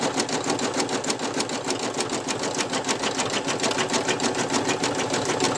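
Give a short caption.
Brother NV2600 embroidery machine stitching out a design: a rapid, even ticking of needle strokes over the hum of its motor.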